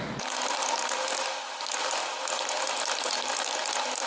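Typing on a computer keyboard: a quick, irregular run of quiet key clicks as a sentence is typed.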